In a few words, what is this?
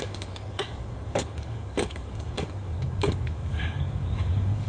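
hatchet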